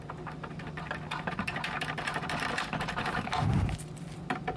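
Needle-nose pliers squeezing and working the plastic wire connector off a xenon headlight bulb: a quick irregular run of small clicks and taps, with one duller knock a little before the end. A steady low hum runs underneath.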